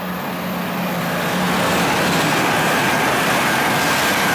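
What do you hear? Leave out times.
Great Western Railway Intercity Express Train passing through a station at speed.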